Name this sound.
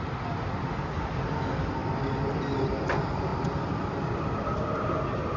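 tram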